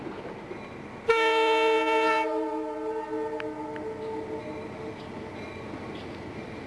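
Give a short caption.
Diesel switcher locomotive's multi-note air horn blowing the grade-crossing signal: long, long, short, long.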